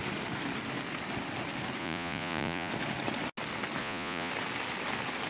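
Rain falling steadily, an even hiss of drops, with a brief break about three and a half seconds in.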